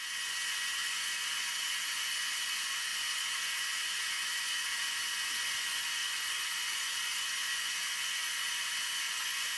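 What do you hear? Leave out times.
High-pitched whine and hiss of an electric machine tool running at speed.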